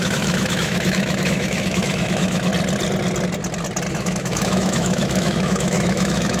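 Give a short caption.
Inboard engines of an Aeromarine performance powerboat running at low speed, steady and deep. A little way in they grow louder.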